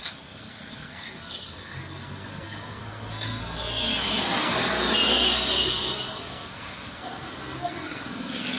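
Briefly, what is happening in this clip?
Busy street traffic.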